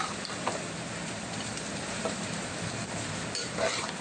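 Metal ladle stirring and scraping mutton and masala in a pressure cooker pot over the flame, with a steady sizzle of the frying masala. The ladle clinks against the pot a few times.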